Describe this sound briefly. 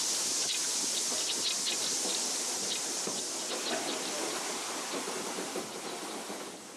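DR class 35.10 steam locomotive 35 1097-1 moving slowly past, with a steady hiss of steam and a quick run of sharp metallic clicks from its wheels and running gear over a low rumble.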